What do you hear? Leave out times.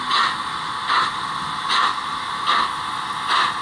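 Steam sounds from an ESU LokSound V5 micro decoder in a Roco DR class 93 steam tank locomotive model, played through its small speaker.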